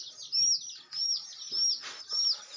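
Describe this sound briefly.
A flock of domestic chicks peeping without pause.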